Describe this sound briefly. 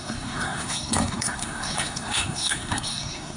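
Several faint, irregular clicks and light taps from cans and small parts being handled on a desk.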